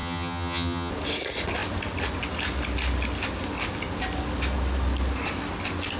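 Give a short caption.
A man eating a lettuce stir-fry from a frying pan: quiet chewing, with light clicks of wooden chopsticks against the pan coming in small clusters.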